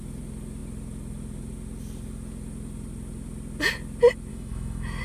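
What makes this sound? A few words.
car engine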